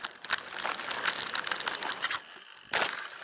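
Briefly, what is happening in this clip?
Haro Extreme X2 mountain bike ridden fast over a rough, leaf-covered dirt trail: a continuous clattering rattle of the bike and tyres with many sharp knocks.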